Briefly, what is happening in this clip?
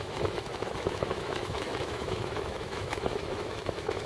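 Steady wind noise buffeting the camera microphone, with scattered sharp clicks and crackles.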